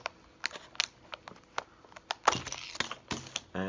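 Scattered light clicks and crinkles of a small plastic hook packet being handled, with a louder cluster of rustles about two and a half seconds in.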